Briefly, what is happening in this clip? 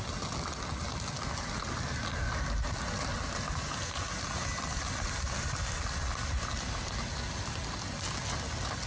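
Small wood fire crackling, with scattered sharp pops over a steady hiss.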